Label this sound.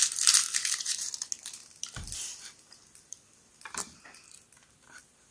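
candy wrapper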